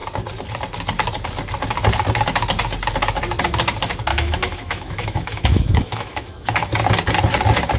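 Wire balloon whisk beating potato and wheat flour into milk in a plastic measuring jug: fast, continuous clicking of the wires against the jug's sides, with a few dull low knocks.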